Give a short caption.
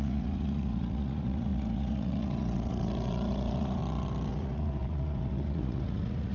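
ATV engines running: a nearby quad idles steadily throughout.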